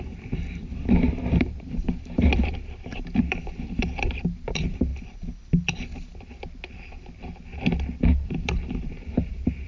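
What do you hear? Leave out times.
Someone pushing on foot through dense broom and dead bracken: irregular crackling, swishing and snapping of stems and brush against body and microphone, with footsteps and a steady low rumble on the microphone.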